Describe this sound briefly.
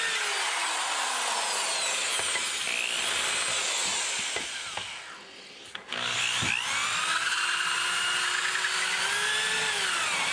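Die grinder with a small cylinder bit grinding the cast-iron combustion chamber around a valve-guide boss, its whine rising and falling as it loads against the metal.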